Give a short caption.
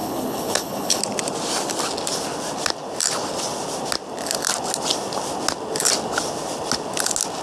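A knife tip gouging and prying into a frozen, hard wooden board: a series of sharp, irregularly spaced cracks and crunches as the blade bites in and chips break away.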